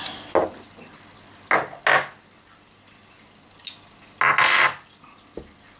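Clicks and clatter of a CO2 BB pistol being handled: single sharp clicks about half a second, a second and a half, two seconds and four seconds in, then a longer scraping rattle near four and a half seconds.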